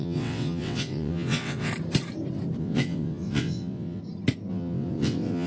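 Sharp metallic clicks and taps from steel hand tools striking the steel body of a bottle hydraulic jack: about eight at irregular intervals, over a steady low background hum.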